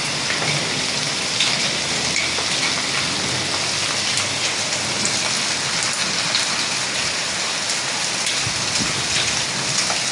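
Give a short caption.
Hailstorm: small hailstones mixed with rain falling steadily on concrete paving, a dense hiss with many sharp ticks of individual stones striking.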